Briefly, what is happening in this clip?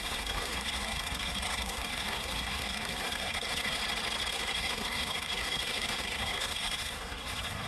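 Hobbies fret saw converted to motor drive, running continuously with its blade going up and down.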